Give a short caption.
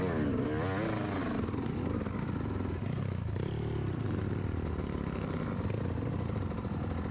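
Dirt bike engines revving and running under load while riding off-road. One is a Yamaha YZ250X two-stroke fitted with an FMF full-system exhaust.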